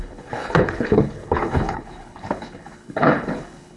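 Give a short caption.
Unboxing and handling noises: cardboard and packaging rustling and scraping, with irregular knocks and thumps as a cordless chainsaw and its parts are lifted out and set down on a wooden table.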